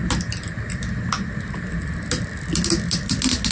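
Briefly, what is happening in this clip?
Clear protective plastic film being peeled off the glossy front of an LED wall clock, crackling in quick, irregular clusters of sharp clicks.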